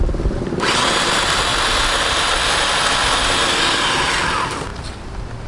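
Electric pole saw running for about four seconds. Its motor and chain start abruptly about a second in, run at a steady high speed, then wind down with a falling pitch.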